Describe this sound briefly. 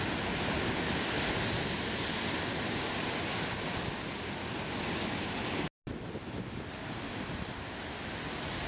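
Wind buffeting the microphone over a steady rush of ocean surf.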